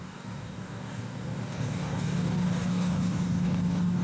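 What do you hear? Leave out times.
1955 Plymouth Savoy driving past.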